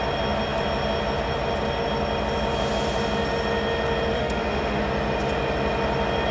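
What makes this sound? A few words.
locomotive engine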